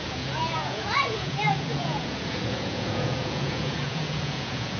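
Young children's high-pitched voices, several short calls and squeals with the loudest about one to one and a half seconds in and another near the end, over a steady rushing background noise.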